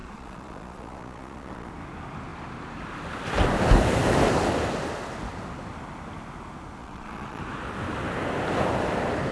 Amble, Morpeth, UK - Falling tide ... Amble ...
Falling tide ... Amble ... lavalier mics on T bar fastened to mini tripod ... bird calls from passing black-headed gulls ...
21 September 2017, 06:00